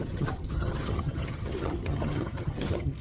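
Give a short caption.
Hands kneading and squeezing a large mass of pink slime thickened with shaving foam: a continuous stream of wet squishes and irregular small crackles and pops.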